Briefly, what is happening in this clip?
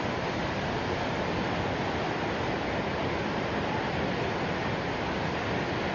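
Big ocean surf breaking, heard as a steady, even wash of noise with no single crash standing out.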